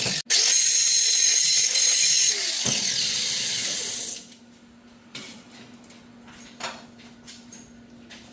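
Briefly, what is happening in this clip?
Electric angle grinder grinding a steel bolt in a vise, its motor pitch dipping each time the disc bites into the metal and recovering as it eases off, to clean and flatten the bolt for welding.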